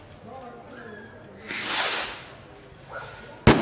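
A skyrocket firework hissing as it goes up, then bursting with one sharp, very loud bang near the end.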